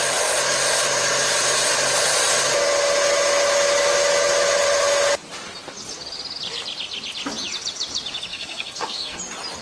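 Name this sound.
wood lathe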